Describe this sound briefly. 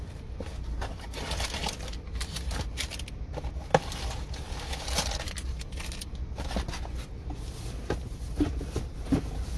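Plastic wrapper of a soft-baked snack bar being crinkled and torn open by hand: irregular crackling and rustling with sharp little clicks, over a steady low hum.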